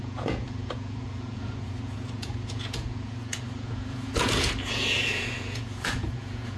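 Metal parts of a partly dismantled Olivetti Linea 98 typewriter being handled: a few light clicks, then a loud clatter about four and a half seconds in with a short rattle after it, and one more sharp click. A steady low hum runs underneath.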